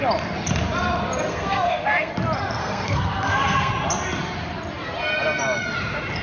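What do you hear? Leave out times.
Live youth basketball in a large gym: a basketball bouncing on the hardwood floor amid many overlapping voices calling out.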